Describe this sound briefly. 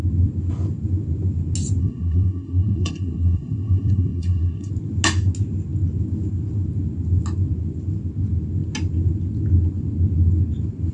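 Metal fork and spoon clinking and scraping against a ceramic plate: a dozen or so scattered sharp clinks, some in quick clusters, over a steady low hum.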